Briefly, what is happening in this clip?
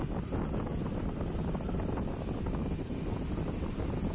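Heavy wind noise buffeting the microphone of a moving vehicle, over steady road and traffic noise on a rain-wet road.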